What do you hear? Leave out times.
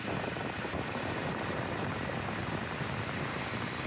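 Metal lathe running steadily while turning an aluminium piston blank.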